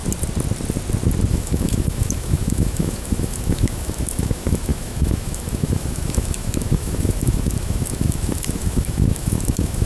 Soundscapes > Nature
Field recording of a dying campfire's embers with wind, plane, and vehicle noises in the background.